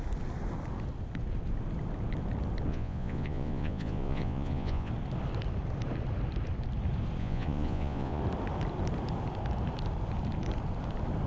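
Wind buffeting the microphone of a camera on a mountain bike speeding downhill on a wet gravel road, over the hiss and crunch of the tyres. Frequent sharp clicks and rattles come from the bike and stones under the wheels.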